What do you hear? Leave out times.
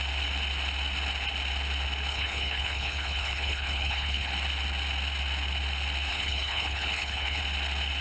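Single-engine light airplane in steady level flight: a constant low engine drone under loud wind rush on a camera mounted outside the plane, unchanging throughout.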